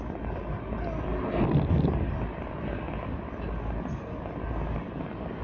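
Steady low engine rumble of a vehicle heard from inside its cabin, with faint voices about one and a half seconds in.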